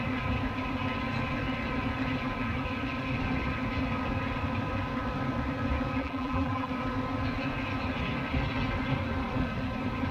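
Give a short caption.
Multirotor drone's motors and propellers running steadily: a dense buzzing whine with several steady tones held together.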